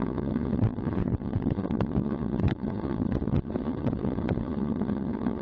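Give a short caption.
DF velomobile rolling along the road at about 32 km/h.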